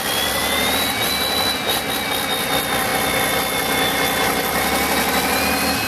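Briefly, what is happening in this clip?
LE404 V12 twin-turbo marine diesel engine running on a test stand.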